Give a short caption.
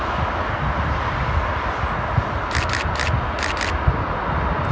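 Steady, distant rumble of traffic on the road beside the line, with the diesel snowplough train getting slightly louder as it approaches.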